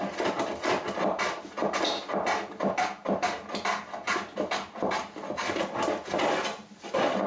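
Metal hand plane shaving the edge of a wooden plank in quick repeated strokes, about two a second, taking the edge down.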